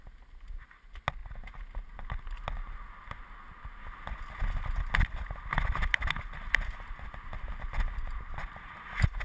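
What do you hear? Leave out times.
Mountain bike riding fast down a rough dirt trail, picked up by a camera on the handlebar: a steady low rumble of wind and tyres on the ground, with constant rattling clicks and knocks as the bike goes over rocks and bumps.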